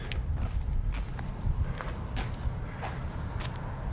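Radio-controlled electric-wheelchair drive base of a mobile projection cart rolling off over pavement: a steady low rumble with irregular knocks and rattles from the cart's frame and wheels.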